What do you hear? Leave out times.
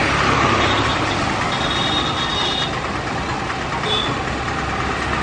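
Steady road-traffic rumble with a few brief vehicle horn toots.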